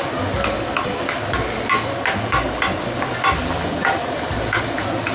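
Wooden spatula scraping and knocking irregularly against a stainless steel wok as chicken pieces are stirred in soy-based sauce, over a steady sizzle of the sauce heating towards the boil.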